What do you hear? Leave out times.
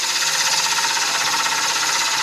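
Turning tool cutting into a wet monkey puzzle bowl blank spinning on a wood lathe, trimming the tenon.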